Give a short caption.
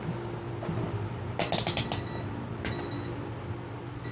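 Multimeter test probes and the meter being handled against the amplifier's circuit board and metal chassis: two bursts of quick clicks and taps, with a faint short beep or two. A low steady hum from the powered-on amplifier runs underneath.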